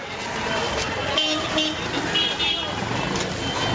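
Busy street traffic with vehicle horns tooting: two short toots about one and a half seconds in, then another about a second later, over voices and general street noise.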